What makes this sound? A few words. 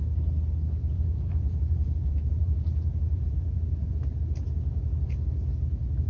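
rumble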